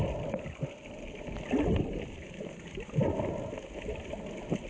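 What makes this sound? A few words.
water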